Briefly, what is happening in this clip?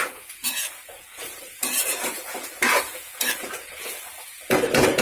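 A spatula stirring macaroni in a steel pan, clicking and scraping against the metal over and over.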